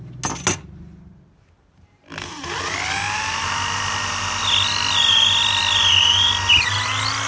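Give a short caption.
Electric drill boring holes into a hardwood brace.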